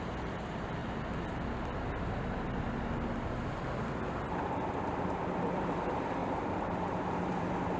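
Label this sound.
tugboat engine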